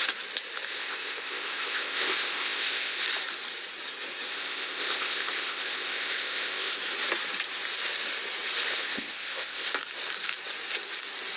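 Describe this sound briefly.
Fabric rustling and rubbing against a body-worn camera's microphone over a steady hiss, with scattered faint ticks.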